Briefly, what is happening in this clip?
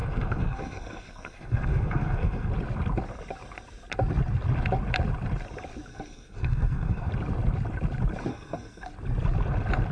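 Scuba diver breathing through a regulator, heard underwater.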